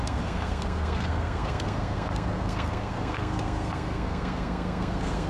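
Steady low rumble of distant city traffic, with scattered faint light clicks over it.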